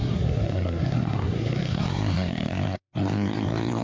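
Underbone race motorcycle engines revving up and down as the bikes ride the dirt track. The sound cuts out for a split second about three seconds in, then an engine note comes back steady and slowly climbing.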